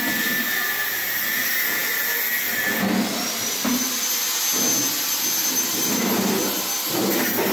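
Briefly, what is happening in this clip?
Electric angle grinders running and cutting, first through a stone countertop and later through steel rebar: a steady motor whine whose pitch sags and recovers as the disc takes load.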